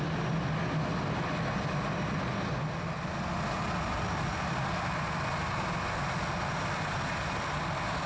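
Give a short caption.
Bombardier Challenger business jet's turbofans at take-off power, their whine falling in pitch as it climbs away.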